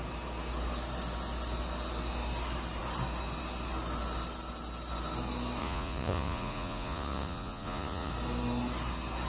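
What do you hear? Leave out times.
CNC vertical mill drilling holes with a 0.315-inch drill under flood coolant: a steady hiss of spraying coolant and cutting.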